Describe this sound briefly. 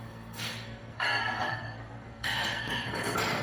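Steel square-tube table frame being set into a steel welding fixture jig.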